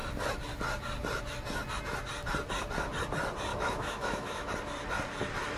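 A boy panting hard as he runs, with quick, evenly spaced running footsteps.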